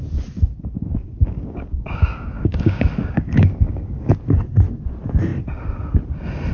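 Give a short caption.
Close binaural ear-cleaning sounds: soft irregular scratches and deep thumps of an ear pick working at a dummy-head microphone's ear, with three breaths between them.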